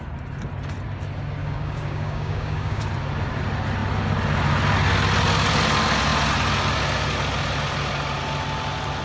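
Single-deck diesel bus driving past close by and pulling away. Its engine drone and road noise swell to their loudest about halfway through, then fade as it moves off. A faint steady higher tone comes in near the end.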